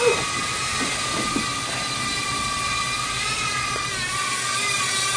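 Cheerwing CW10 mini quadcopter's four small propeller motors whining steadily in flight, the high pitch wavering slightly as the drone moves. A brief short sound stands out just under half a second in.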